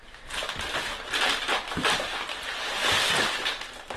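Heavy paper sacks of Quikrete concrete mix being shifted and pulled off a stack: the paper rustles and scrapes, and the dry mix shifts inside. It gets louder about one and a half seconds in and again near the end.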